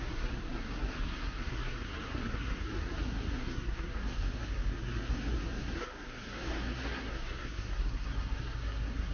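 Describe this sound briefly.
Steady city street traffic: cars and buses passing on wet roads, with a constant low rumble and tyre and rain hiss.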